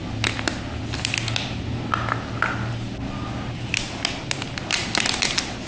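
Snacks set down on a plastic divided platter and a chocolate bar slid out of its plastic wrapper: scattered light taps and wrapper crinkles, busiest about three and a half to five seconds in.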